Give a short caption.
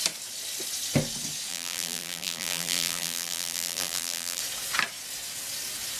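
Kitchen tap running water into the sink, a steady hiss, with a few short knocks and clatters of things handled in it.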